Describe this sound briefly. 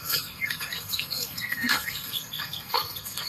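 Mice scrabbling on a wire fan-guard trap over a glass jar.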